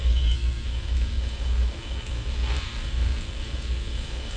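Steady low electrical hum with faint, light ticks about twice a second, and a brief soft noise near the middle.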